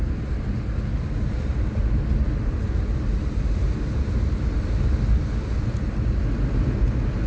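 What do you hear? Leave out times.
Steady road and engine noise inside a car cruising on an open road: an even low rumble that holds level throughout.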